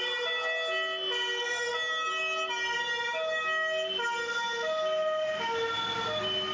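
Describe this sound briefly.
Several German two-tone emergency sirens (Martinshorn) sounding at once from a convoy of fire brigade and rescue vehicles, their alternating tones overlapping out of step.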